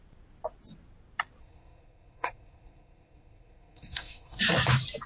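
Scattered clicks of a computer mouse and keyboard: a few single, sharp clicks, then a denser, louder cluster of clicks near the end.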